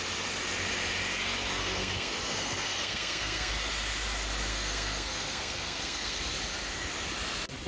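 Small propeller plane's engines running, a loud steady drone with a deep rumble. The sound changes abruptly near the end.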